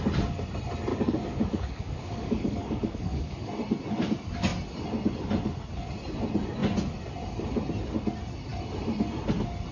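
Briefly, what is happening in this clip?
A container freight train passes close by, hauled by a JR Freight EH500 electric locomotive.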